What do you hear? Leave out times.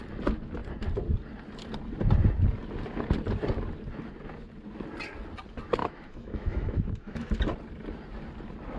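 Mountain bike being ridden over rocky trail: irregular clatter and knocks of tyres and frame over rock, with low thumps through the ride.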